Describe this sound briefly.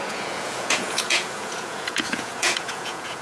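A few light, scattered clicks and taps from plastic sifter end caps being handled and set down on paper, over faint room noise.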